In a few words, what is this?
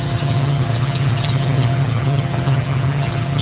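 frying oil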